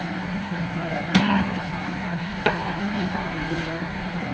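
Metal spatula scraping and clinking against a wok as stir-fried pok choy is scooped onto a plate, with a louder clink about one and a half seconds in and a lighter one a little later, over a steady low machinery hum.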